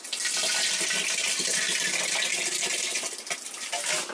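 Crushed grapes and juice poured from a plastic bucket into an aluminium milk can, splashing and gurgling, with a couple of knocks from the bucket near the end.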